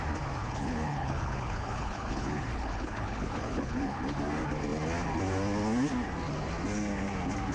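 Two-stroke enduro motorcycle engine ridden hard on a dirt trail, its revs rising and falling with the throttle every second or two.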